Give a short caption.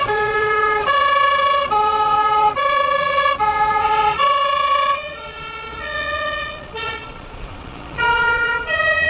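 Two-tone sirens of several fire engines sounding one after another, each stepping evenly between a high and a low note.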